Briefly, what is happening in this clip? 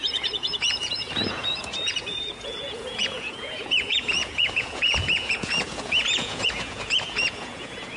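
Plover giving sharp, high alarm calls at a monitor lizard, a nest predator.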